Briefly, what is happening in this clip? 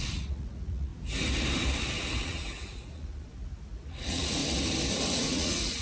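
Slow, deep breathing of a man doing chi gung.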